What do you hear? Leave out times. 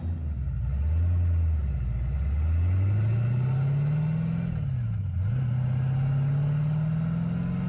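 1965 Griffith 400's Ford 289 V8 accelerating through the gears.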